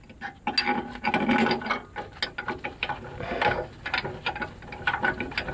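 Hand socket ratchet clicking in short, irregular runs as engine mount bolts are tightened.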